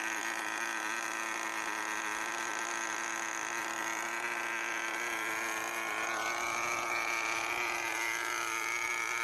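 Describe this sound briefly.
Two-stroke glow-fuel engine of a radio-controlled model boat with a K&B outboard leg, running at a high, steady pitch.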